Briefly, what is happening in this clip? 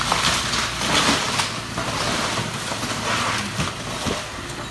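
Hyundai 140LC-9 hydraulic excavator's diesel engine running steadily, with scattered cracks and crunches of breaking wood as its bucket tears down and moves the shed.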